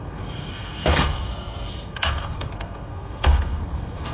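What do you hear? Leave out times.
Handling noise around a desk.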